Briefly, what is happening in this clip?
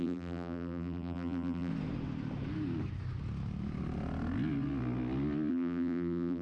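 Motocross dirt bike engine ridden hard around a track, its pitch climbing and falling over and over as the throttle is opened and chopped, with short drops in loudness between pulls.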